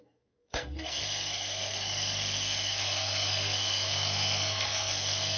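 Bench grinder running with a steady motor hum and a hiss of grinding as a piece of beef bone is pressed against its wheel to smooth it. The sound starts suddenly about half a second in.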